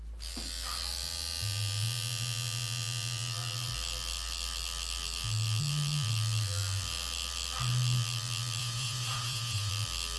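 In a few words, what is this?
tattoo machine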